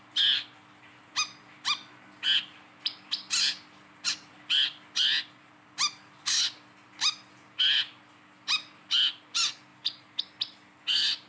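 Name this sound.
sunbird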